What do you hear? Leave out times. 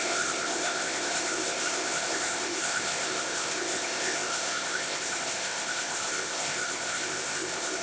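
Vitamix blender running on a thick green smoothie.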